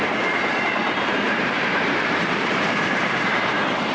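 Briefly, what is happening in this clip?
Double-stack intermodal freight train's well cars rolling past: a steady, loud rumble and clatter of steel wheels on the rails, with a faint thin squeal now and then.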